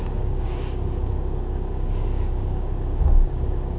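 2012 VW Jetta's turbo-diesel engine idling steadily, heard from inside the cabin, with a single low thump a little past three seconds in as the DSG dual-clutch gearbox works through its basic-settings adaptation.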